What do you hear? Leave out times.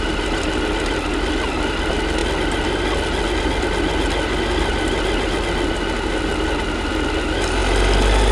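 Triumph Tiger 800 XC's three-cylinder engine running on the move, its pitch rising and falling with the throttle over a steady low rumble of wind and road.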